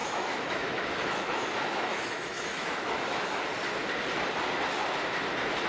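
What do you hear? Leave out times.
New York City Subway train of R62-family cars running along the station platform, a steady loud rumble and clatter of wheels on rail.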